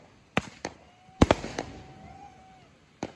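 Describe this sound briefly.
Aerial fireworks launching and bursting: a long run of sharp bangs, often several in quick succession, each trailing off in a short echo.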